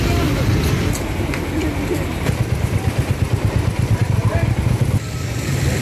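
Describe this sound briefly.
Road traffic with a motorcycle engine idling close by.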